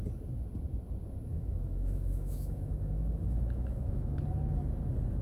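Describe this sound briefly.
Car driving on rain-wet streets, heard from inside the cabin: a steady low rumble of engine and road noise.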